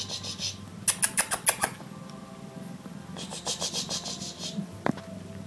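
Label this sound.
cat grooming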